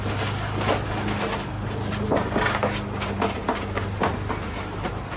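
Microfiber towel rubbed by hand over a plastic headlight lens, buffing off dried rubbing compound, with several short scuffs against a steady low hum.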